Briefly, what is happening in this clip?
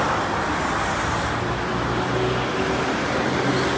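Street traffic with a car's engine running close by, a steady low hum over road noise.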